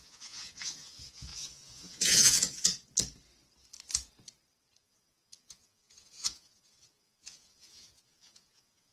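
Adhesive tape ripped off the roll with one short, loud tear about two and a half seconds in, among scattered small clicks and rustles of paper being handled and taped down.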